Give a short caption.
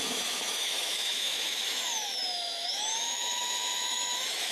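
UMLo S9 cordless stick vacuum's motor running at high suction with a steady high whine.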